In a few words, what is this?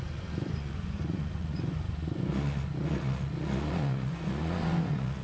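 scooter engine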